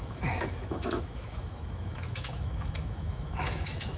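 Torque wrench ratcheting with a handful of short sharp clicks as it is pulled on a cylinder head bolt of a Jeep 4.0 inline-six, torquing the head down.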